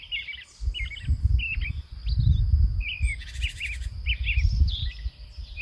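Wild songbirds singing in a forest: short chirps and trills come again and again, several per second. An uneven low rumble runs underneath.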